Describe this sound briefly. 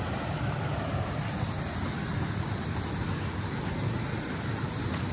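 Mountain stream rushing and cascading over rocks: a steady, loud rush of whitewater, with a few faint knocks.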